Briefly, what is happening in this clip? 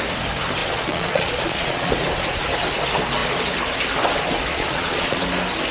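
Steady hiss of trickling water with small scattered ticks, over a faint low hum.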